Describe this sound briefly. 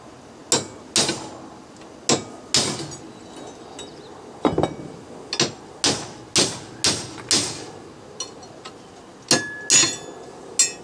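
Hammer blows on a steel punch and cold chisel driven against an old carriage leaf spring: sharp metallic strikes, often in quick pairs or runs of three, irregularly spaced, as the spring's leaves are knocked apart.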